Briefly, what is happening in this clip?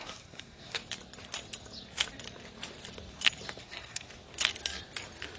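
Irregular light clicks and clinks, some sharper than others, over a faint steady outdoor background.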